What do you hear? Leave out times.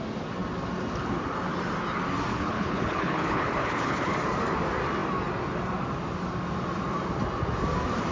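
Outdoor carnival ambience: a steady low mechanical hum under a wash of distant voices and traffic-like noise.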